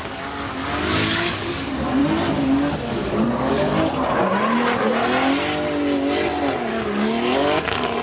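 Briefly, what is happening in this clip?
Drift car sliding on track: the engine revs up and down again and again as the throttle is worked, over loud tyre noise from spinning, smoking rear tyres.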